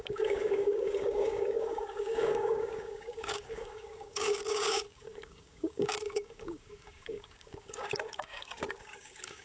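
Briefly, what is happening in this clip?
Underwater recording aboard the LCTR-1 diving robot: a steady motor hum that swells and fades, with water gurgling around it and a few short bursts of rushing noise.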